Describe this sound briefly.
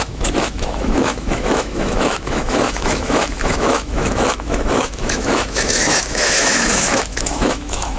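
Packed shaved ice being chewed.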